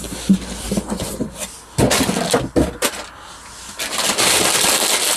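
Packaging being handled inside a cardboard box: a few sharp knocks and rustles, then plastic wrapping crinkling for a second or two near the end.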